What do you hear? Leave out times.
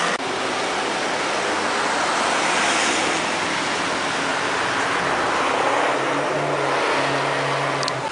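Ferrari F430's V8 running through a Tubi aftermarket exhaust at low revs as the car moves off.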